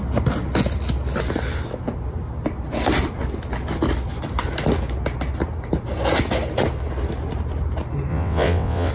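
Small scissors cutting through packing tape on a cardboard box: irregular sharp snips and clicks, with the scrape of tape and cardboard between them.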